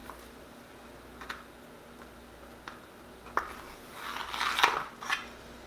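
A knife cutting through a baked pancake slab and scraping and clicking against the bottom of a metal baking pan: a few light clicks, then a longer scrape about two-thirds of the way through, the loudest.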